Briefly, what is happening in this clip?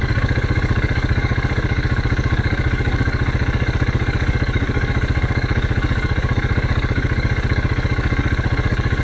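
Quad ATV engine idling steadily, close by, with an even low pulse and no revving.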